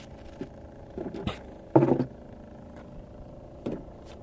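Steady low motor hum, with a few light clicks from the handling of a spinning rod and reel. A short vocal sound comes about two seconds in.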